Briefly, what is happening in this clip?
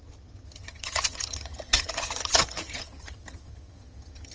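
Foil trading-card packs being torn open and the wrappers crinkled, one pack after another.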